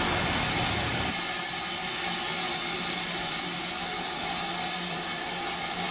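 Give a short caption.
Steam locomotive hissing steam steadily.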